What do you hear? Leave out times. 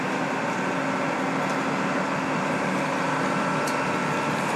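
Crane engine running steadily while it holds a cog railway car aloft.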